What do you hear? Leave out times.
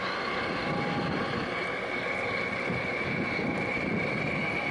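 A boat's engine running steadily with a high, slightly wavering whine. Wind buffets the microphone in irregular gusts.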